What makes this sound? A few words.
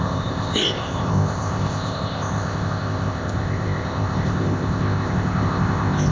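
traffic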